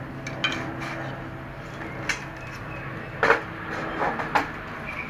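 Wire bird cage being handled: a few separate clinks and knocks, the loudest about three and a half seconds in, over a steady low hum.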